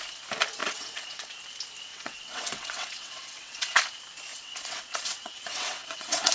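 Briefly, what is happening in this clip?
Salad being tossed with a fork in a plastic bowl: lettuce rustling and the fork clicking and knocking irregularly against the bowl, with a faint steady high tone underneath.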